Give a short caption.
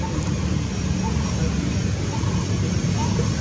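Steady low background rumble with faint, indistinct voices.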